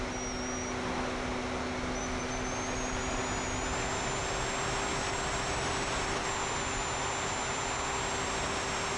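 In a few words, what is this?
RC plane motor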